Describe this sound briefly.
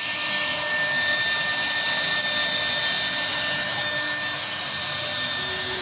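CNC router spindle running with a steady high whine as the bit carves a wooden relief panel, with scattered sharp ticks from the cutting.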